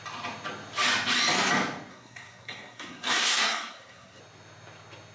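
Two loud scraping rubs, about a second each and two seconds apart, with a few light knocks between them and one more near the end.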